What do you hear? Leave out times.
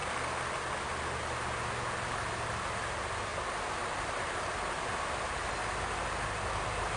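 Steady rush of flowing water in a small, shallow creek.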